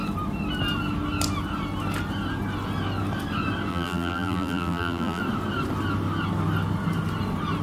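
A flock of birds calling continuously, many short overlapping honking calls, over a low steady hum.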